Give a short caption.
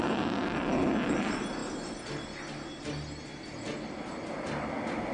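Jet roar of a Sukhoi Su-27 in display flight, its twin AL-31F afterburning turbofans swelling and fading as it manoeuvres.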